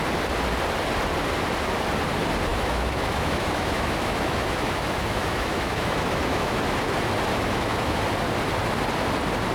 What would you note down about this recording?
Waves and tides, Zoom H2n MS+XY